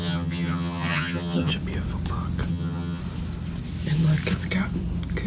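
Soft whispering, with the rustle of a book being handled and turned over.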